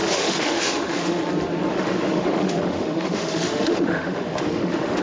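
Mokwheel Upland Plus fat-tire electric bike riding along a dirt trail: a steady mix of tire and drive noise with wind on the microphone, and a sharp click about four and a half seconds in.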